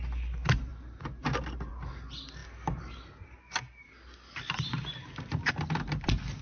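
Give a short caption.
Flat-blade screwdriver clicking and scraping against a Suzuki Mehran's plastic window winder handle as it is prised off the door panel: a run of sharp, irregular clicks and taps.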